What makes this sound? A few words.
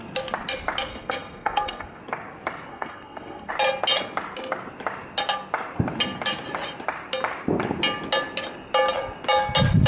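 pan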